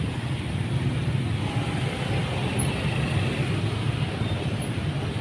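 Dense motorbike and scooter traffic crawling in a jam: many small engines running together in a steady low rumble of traffic.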